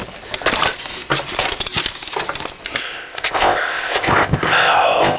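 Handheld camcorder being moved and repositioned, giving a run of clicks, knocks and rubbing right against the microphone, with a brief low vocal sound about three and a half seconds in.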